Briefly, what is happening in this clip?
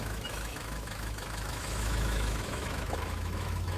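Remote-control toy excavator's electric motors running with a steady low hum while it lifts its boom.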